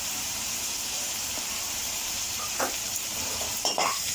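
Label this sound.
frying onions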